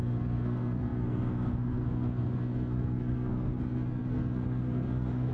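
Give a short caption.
Sinnis Outlaw 125cc motorcycle engine holding a steady cruising note at speed, with wind and road rush over the microphone.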